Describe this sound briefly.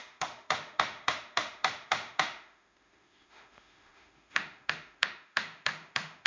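Wooden mallet lightly tapping pins into the joints of a wooden desk leg.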